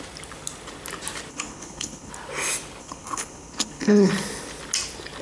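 Close-up eating sounds: a woman biting and chewing a boiled shrimp dumpling dipped in sour cream, with small wet mouth clicks, a short breath about two and a half seconds in, and a brief hummed "mm" of enjoyment about four seconds in followed by a sharp click.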